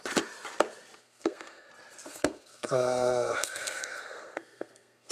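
Scattered light clicks and taps as trading-card packs and a knife are handled on a tabletop, with a short hummed "mm" from a man's voice about three seconds in.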